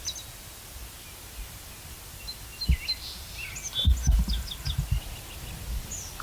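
Songbirds chirping and calling, with a few low thumps in the middle, the loudest a pair a little after three and a half seconds in.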